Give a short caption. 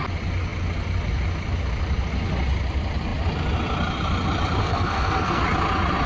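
Steady road traffic and engine rumble.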